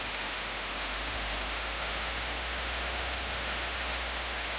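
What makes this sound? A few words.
rain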